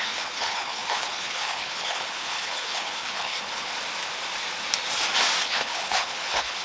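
Gloved fingers pressing coarse sea salt and brown sugar cure into a salmon fillet on a wooden board: gritty crunching of the crystals with irregular light taps, busier in the second half, over a steady hiss.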